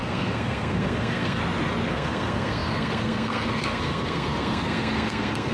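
Steady road traffic noise from a nearby highway, with an engine drone underneath and a few light clicks in the second half.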